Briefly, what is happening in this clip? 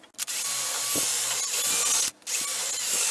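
Electric drill spinning a wire brush inside the eye of a rusty hammer head to scour out the rust.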